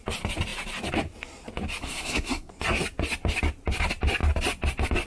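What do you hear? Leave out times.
Chalk writing on a blackboard: quick runs of tapping and scratching strokes.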